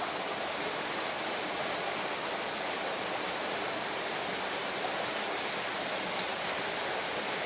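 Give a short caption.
Steady rush of a creek flowing over rocks.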